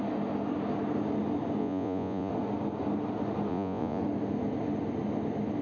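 Steady drone of a cargo ship's machinery under way, heard on open deck: a constant rushing noise with a low, even hum that does not change.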